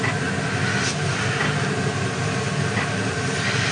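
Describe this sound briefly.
A steady low hum with a few faint light clicks from handling the fishing rig while it is being baited.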